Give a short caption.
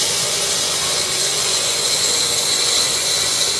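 Toilet cistern with a dual-flush retrofit valve doing a water-saving half flush.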